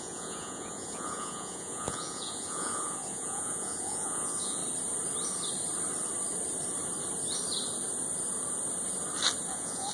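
Tropical forest ambience: birds calling in repeated short notes and quick rising chirps over a steady high-pitched insect drone. A few sharp clicks or knocks come near the end.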